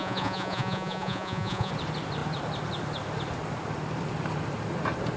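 A bird calling a rapid run of short, high chirps, about five a second, stopping after about three and a half seconds, over steady wind noise.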